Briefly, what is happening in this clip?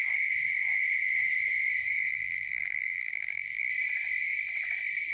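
A steady, high-pitched chorus of crickets trilling without a break, with short lower calls of frogs scattered through it and a couple of faint clicks.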